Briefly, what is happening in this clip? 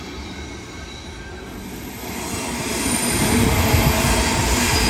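Queensland Rail electric passenger train running along curving track, its wheels squealing against the rails over the rumble of the bogies.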